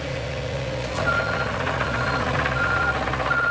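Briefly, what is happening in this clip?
John Deere 26G compact excavator's diesel engine running steadily under hydraulic work.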